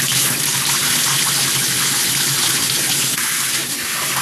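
Handheld shower head running steadily, its spray splashing onto hair and into the bathtub.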